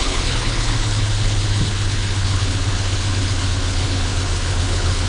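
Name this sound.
car engine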